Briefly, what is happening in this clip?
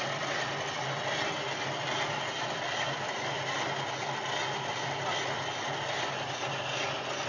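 CS-C barbed wire making machine running steadily: its gears and wire-twisting mechanism make a fast, even mechanical rhythm over a steady low motor hum.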